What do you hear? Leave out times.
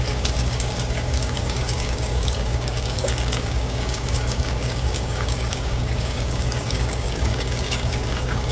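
Fried rice sizzling in a hot electric skillet: a steady hiss with many small scattered crackles, over a low steady hum.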